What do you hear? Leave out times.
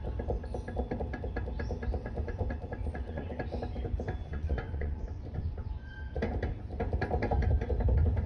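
Worn front bearing of a Royal Enfield motorcycle clicking and grating in rapid runs as the front end is worked left and right by hand, in several bursts with short pauses between; the sound is the sign that the bearing has gone bad.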